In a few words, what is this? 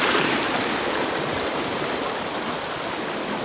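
flowing water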